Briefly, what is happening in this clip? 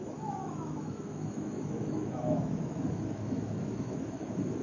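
Night insects chirping in a steady, high, continuous trill over a low murmur of distant voices.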